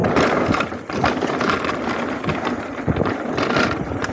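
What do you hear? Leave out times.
Mountain bike descending a dirt trail at speed: tyres rolling over dirt and stones.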